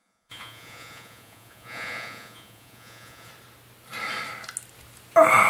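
A man breathing heavily in ragged, gasping breaths every couple of seconds, then letting out a loud, short pained cry near the end.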